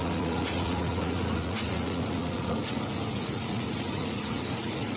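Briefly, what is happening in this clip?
Kitchen towel paper converting line with glue lamination running steadily.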